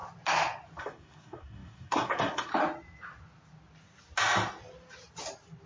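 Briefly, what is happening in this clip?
Spatula scraping and knocking against a non-stick frying pan in short, irregular strokes as a cooked potato mixture is stirred and spread, with one louder knock late on.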